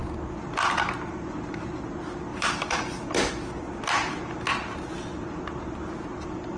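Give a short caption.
Scattered sharp clicks and taps, about twenty at irregular intervals, from hands handling the hard plastic parts and cardboard box of an electric precision screwdriver kit: bit tubes and a white plastic case knocking and being set down.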